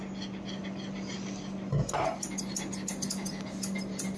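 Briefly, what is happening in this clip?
Grooming scissors snipping a Shih Tzu's long ear hair.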